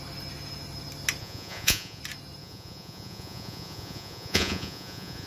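A few sharp clicks about one and a half seconds in and a louder knock near the end, over a steady low hum: handling noise around the water heater's pilot burner as a long lighter is used and then withdrawn.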